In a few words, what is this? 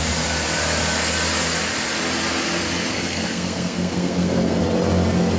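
diesel train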